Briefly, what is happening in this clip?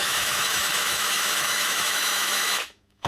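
Makita cordless drill's motor, run with its cut-down seized chuck gripped in a vise.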